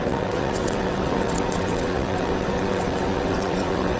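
Scissors snipping through a coffee filter folded into many layers: a string of faint, short cuts over a steady low hum.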